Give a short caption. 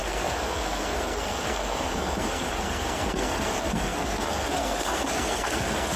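Fast river current rushing past an inflatable raft, a steady hiss of riffled water.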